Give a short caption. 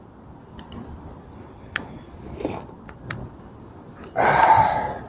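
Small wood fire in a homemade hobo stove crackling with a few sharp pops.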